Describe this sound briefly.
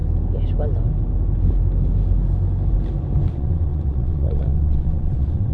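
Car engine and road rumble heard from inside the cabin while driving.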